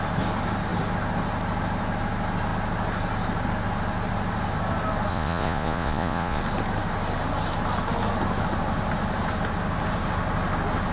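Minibus engine idling with a steady low hum, heard from inside the passenger cabin while the bus stands still, with a couple of faint clicks.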